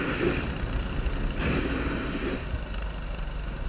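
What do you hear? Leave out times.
KTM 530 rally motorcycle's single-cylinder four-stroke engine under way.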